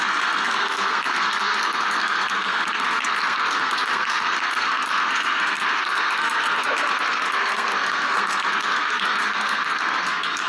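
Congregation applauding, a steady patter of clapping, with a short burst of louder hissing noise near the end.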